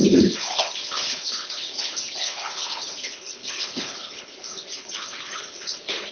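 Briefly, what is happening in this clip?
Warm water from a hose running and splashing into a partly filled inflatable birth pool, slowly fading.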